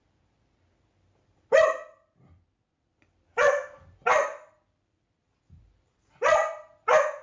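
A large black-and-tan dog barking at its own reflection in a mirror: one bark about one and a half seconds in, a pair a little later, then four in quick succession near the end.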